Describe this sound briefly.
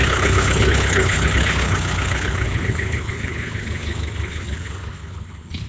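Off-road 4x4's engine running at low speed as it crawls through tall grass, with a few short loud bursts.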